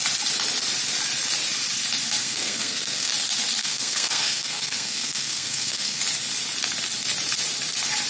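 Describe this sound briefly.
Sabudana khichdi sizzling in the hot kadhai, a steady sizzle with scattered small crackles.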